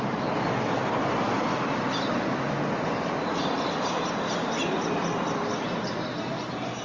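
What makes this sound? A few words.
bird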